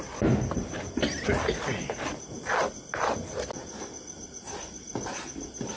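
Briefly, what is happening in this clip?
A spatula scraping and knocking against a steel kadhai as thick cashew paste is stirred, in irregular strokes. Behind it, crickets keep up a steady high trill.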